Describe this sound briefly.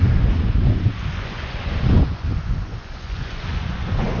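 Wind buffeting an action-camera microphone in gusts, a heavy low rumble, with small waves washing against a rocky lakeshore underneath.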